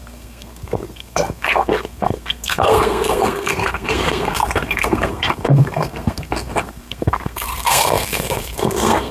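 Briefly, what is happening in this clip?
Close-miked crunching and chewing of a panko-breaded deep-fried piece, bite after bite, its crisp crust crackling loudly.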